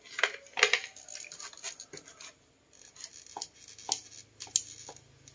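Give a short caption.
Handling noise from a hot glue gun being worked around the joint of a plastic bouquet holder and a foam disc: scattered clicks, taps and scrapes of plastic and foam.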